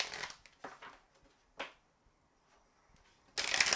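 Crystal Mandala oracle deck being shuffled by hand: a few brief card sounds in the first two seconds, then a louder run of shuffling near the end.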